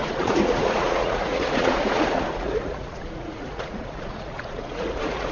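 Small ocean waves lapping and sloshing with bubbly gurgles and little splashes, swelling about one and a half seconds in and then easing.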